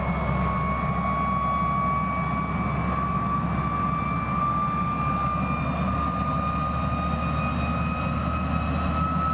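Klimov VK-1 centrifugal-flow turbojet running on a ground test stand: a steady, loud jet rush with a whine that climbs slowly in pitch throughout.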